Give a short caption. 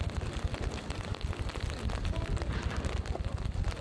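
Wind buffeting the microphone, with rain.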